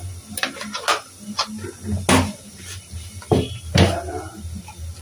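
A spatula knocking and scraping against a pan of cooked rice: about half a dozen sharp clicks, the loudest about two and four seconds in, over a low steady hum.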